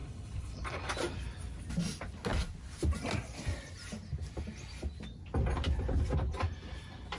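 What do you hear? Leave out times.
Scattered knocks and metallic clinks as a washing machine's concrete counterweight block and top are refitted and bolted back down.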